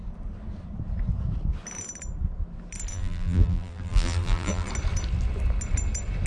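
Spinning fishing reel being cranked in short spells, its gears giving a high whir in repeated bursts, over a steady low rumble.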